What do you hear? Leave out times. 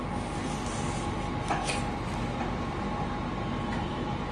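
Steady mechanical hum with a few fixed tones in it, over which a hobby knife now and then scratches and clicks as it is drawn along a straight edge through a laminated model-aircraft wing to cut out the aileron.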